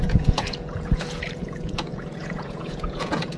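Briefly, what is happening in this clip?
Small wooden fishing boat's engine idling with a steady hum, while water splashes against the hull. A few short knocks come as a longline is hauled in by hand.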